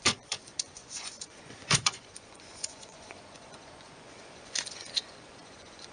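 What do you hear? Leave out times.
Scattered light clicks and taps of hands handling the opened plastic-and-metal tablet housing and its new battery.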